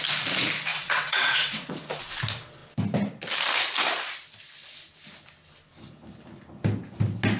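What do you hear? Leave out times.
Workshop handling noises.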